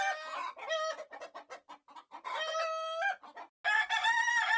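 Rooster clucking in a run of short calls, with one longer held call midway, then crowing from about four seconds in.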